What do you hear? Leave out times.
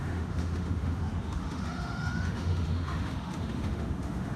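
Children's mini amusement-park train running along its track with a steady low rumble and scattered clicks, children's voices around it.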